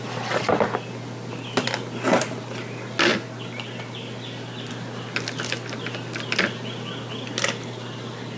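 Makeup compacts and a brush being handled: a scatter of sharp plastic clicks and taps, the loudest about three seconds in.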